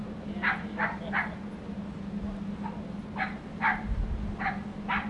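Short, sharp animal calls or barks: three in quick succession about half a second in, then four more spaced over the second half, over a steady low hum.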